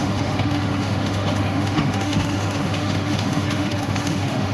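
Water poured from a plastic jug into a steel pot of rice in liquid: a steady splashing pour.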